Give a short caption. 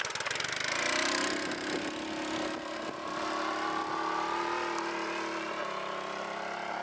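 A homemade go-kart's lawn mower engine running at speed as the kart drives back and forth.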